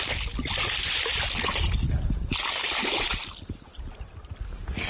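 Water splashing and sloshing at the surface of shallow water as a hand works in it: a long burst of about two seconds, a shorter one, then quieter, and a brief splash near the end.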